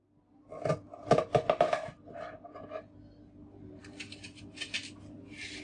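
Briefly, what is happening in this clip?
Chef's knife slicing a red onion on a wooden cutting board.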